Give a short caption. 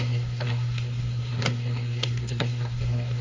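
Small plastic clicks and handling noises as ink-supply tubes and their damper are fitted onto a printer's print head. Under them is a loud, steady low hum from an unseen machine.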